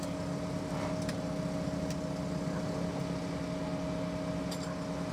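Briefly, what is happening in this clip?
Steady engine drone with a constant humming tone, from the running fire apparatus and the hydraulic power unit that drives the rescue tools (Jaws of Life) cutting into a crashed sedan.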